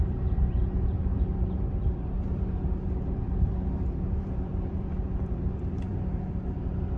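Car driving slowly along a dirt track: steady low engine and road rumble with a faint hum, and a single knock about three and a half seconds in.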